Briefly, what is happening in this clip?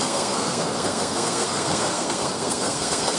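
Freight train of empty stake flat wagons behind an SU46 diesel locomotive rolling past close by, a steady rumble with wheels clattering over the rail joints.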